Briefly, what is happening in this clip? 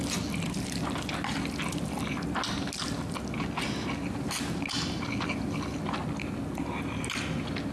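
A person eating a plate of spicy stir-fried instant noodles fast.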